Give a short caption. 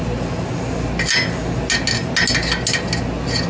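An open-end wrench clinking against the flare nut and brass fitting of a transmission fluid line as the nut is tightened down: a handful of light, scattered metal clicks over a steady low hum.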